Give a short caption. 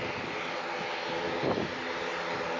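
An ATR 42-600's twin turboprop engines running at taxi power: a steady drone of propeller tones over a broad rushing engine noise.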